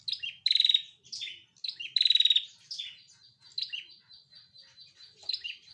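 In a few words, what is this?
tailorbird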